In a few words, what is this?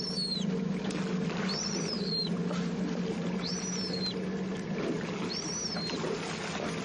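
water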